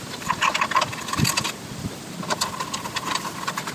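Light clicks and rattles of an air filter housing being handled and seated on a Briggs and Stratton lawn mower engine, with a screwdriver set into its mounting screw. The clicks come in two short clusters, about half a second in and again about two and a half seconds in.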